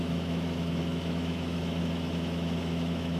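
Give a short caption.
Tracked skid-steer loader's engine running steadily while it powers an auger attachment drilling a pier hole.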